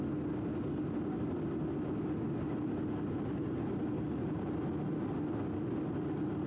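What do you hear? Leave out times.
Cabin noise of a Boeing 737-400 in the climb after takeoff: its CFM56-3 turbofan engines and the rushing airflow make a loud, steady drone with a constant low hum, unchanging throughout.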